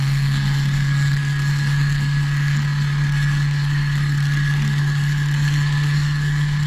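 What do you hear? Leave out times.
Motorcycle engine running at steady cruising revs while riding on the open road.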